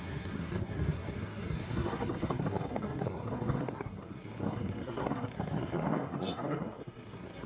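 Wind buffeting the phone's microphone while riding a Honda Activa scooter, a gusty rumble that rises and falls, with the scooter's engine running underneath. It dips briefly about six and a half seconds in.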